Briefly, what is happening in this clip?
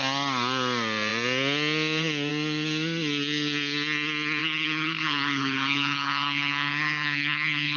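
Husqvarna dirt bike engine pulling away under a rider.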